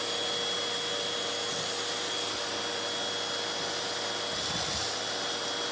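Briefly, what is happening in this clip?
Hoover vacuum cleaner running steadily through its hose nozzle, sucking up clumps of hair from carpet, with a steady whine over the suction noise. A few brief knocks come from the nozzle at the carpet.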